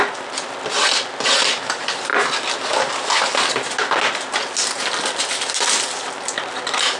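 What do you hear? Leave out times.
Clear plastic shrink wrap being torn off a sealed box of baseball cards and crumpled in the hands: a stream of irregular crinkles and crackles with small taps as the box and its wrapped packs are handled.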